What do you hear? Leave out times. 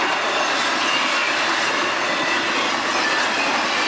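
Double-stack intermodal freight train cars rolling past: a steady, loud rolling noise of steel wheels on rail, with a faint high-pitched wheel squeal wavering in and out.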